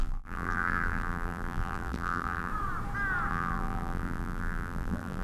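Birds calling outdoors, many short arching calls overlapping one another, over a low steady outdoor rumble.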